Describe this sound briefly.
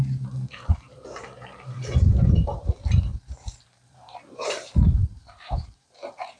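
A hand squishing and kneading thick, wet batter of rice flour, sour cream, eggs and melted butter in a stainless steel bowl.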